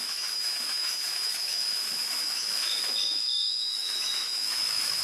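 Night-time insect chorus: a steady high-pitched ringing trill over a hiss, with a short run of quick chirps right at the start and again about two and a half seconds in.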